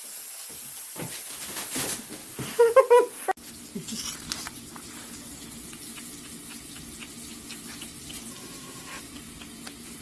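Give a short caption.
A tabby cat's paws pattering and scratching in an empty bathtub.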